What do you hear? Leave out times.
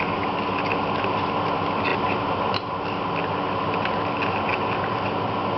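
Metal spoon stirring yeast and water in a bowl, clicking lightly against the bowl at irregular moments, over a steady mechanical hum.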